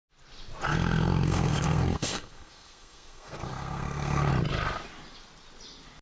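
Tiger roaring twice. The first roar breaks off abruptly about two seconds in, and the second one fades away.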